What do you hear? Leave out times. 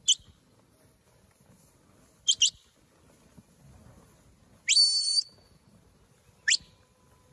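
A handler's high-pitched herding whistle sounding commands to a working border collie: short held notes and quick downward-sliding whistles in rapid succession.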